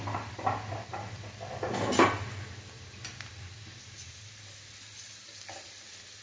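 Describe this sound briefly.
A metal spoon stirring and scraping chopped onion and green chilli sautéing in oil in a nonstick pan, with a soft sizzle underneath.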